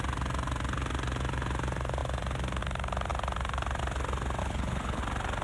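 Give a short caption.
Bell 430 twin-turbine helicopter running on the pad with a rapid, rhythmic main-rotor beat over a high turbine whine.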